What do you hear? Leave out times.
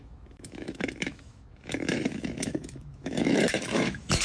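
A large glass jar full of wrapped chocolate bars knocking down concrete steps, each bump louder.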